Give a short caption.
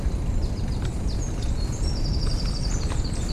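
Wheels rolling over a rough earth path, a steady low rumble with scattered small clicks.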